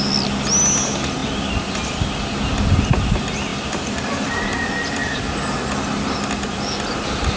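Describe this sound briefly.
Outdoor field ambience.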